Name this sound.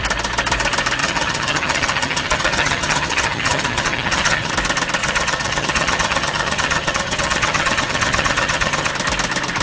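car engine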